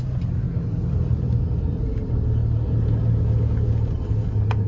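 Steady low rumble of a car driving slowly, heard from inside the cabin, with a low engine hum. A brief click sounds near the end.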